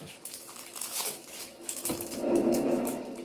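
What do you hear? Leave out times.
Crinkling and rustling of a Topps Chrome baseball card pack's foil wrapper being torn open and handled, made of many small irregular crackles.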